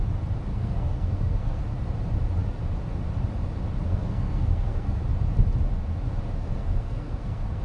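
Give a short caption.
Road and tyre noise inside the cabin of a Chrysler Pacifica Hybrid minivan driving along a road.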